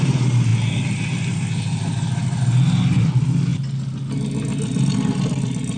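Engine of a classic Daimler 2.5-litre V8 saloon running as the car drives off, a steady low note that swells about two and a half seconds in and then eases off as the car moves away.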